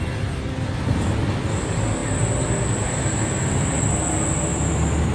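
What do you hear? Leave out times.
Cabin noise inside a moving medium-sized bus: steady engine rumble and road noise, with a few short knocks and rattles from the body.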